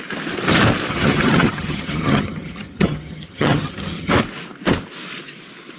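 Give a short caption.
Rustling and scraping of a fabric backpack and gear being rummaged through, with scattered sharp clicks and knocks.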